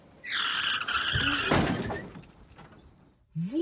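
Car tyres screeching for nearly two seconds with a thud partway through, followed by a man's voice exclaiming near the end.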